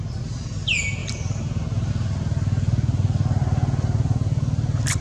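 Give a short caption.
Outdoor ambience: a steady low rumble of distant road traffic that swells and fades, with two sharp downward-sweeping bird calls early on and scattered light clicks.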